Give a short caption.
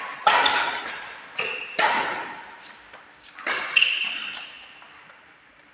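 Badminton rackets striking a shuttlecock in a rally: about eight sharp hits at irregular intervals, each ringing out in a large hall's echo.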